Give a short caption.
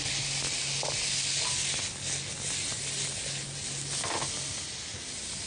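Fish and vegetables sizzling in a hot wok over a gas flame as they are stirred and tossed with a wooden spatula, with a few light knocks of the spatula against the pan.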